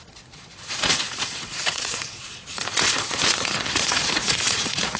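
Long paper receipt strip rustling and crinkling as it is handled and flipped, with many small crackles starting about a second in.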